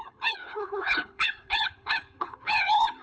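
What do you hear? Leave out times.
Puppy crying loudly for attention.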